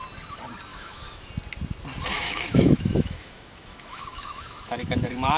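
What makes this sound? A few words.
voice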